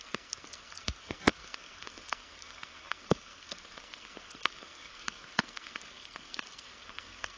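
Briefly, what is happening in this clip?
Steady rain, with large drops landing in irregular sharp taps, a few much louder than the rest.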